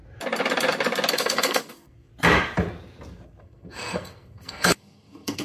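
Rapid metallic clicking for about a second and a half from hand tools on a bicycle wheel hub, then one loud sharp knock and a few lighter clicks and knocks of metal on metal.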